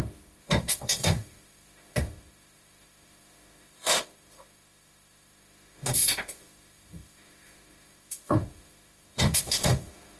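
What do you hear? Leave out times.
Corbin swage press being worked by hand to swage .22 hollow point slugs.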